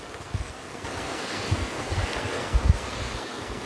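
Steady rushing of river water, with wind buffeting the microphone in irregular low rumbles.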